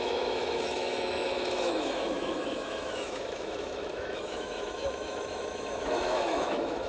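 Electric drive motors and gearing of a radio-controlled Cat D10T model bulldozer whining as it crawls through sand, the pitch falling as it slows about one and a half seconds in.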